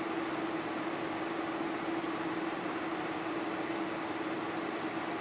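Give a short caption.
Boeing 747-400's General Electric CF6-80C2 turbofan engines at low power, heard from inside the cabin while taxiing.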